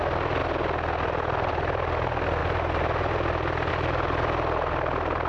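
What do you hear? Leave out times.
Bell Boeing V-22 Osprey tiltrotor with its Rolls-Royce T406 engines and proprotors running: a loud, steady rushing rotor noise over a deep, even hum.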